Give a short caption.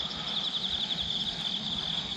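Insects chirping in a steady, high-pitched chorus with a fast pulsing texture.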